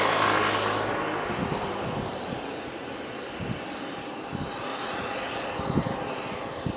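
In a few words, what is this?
jet engine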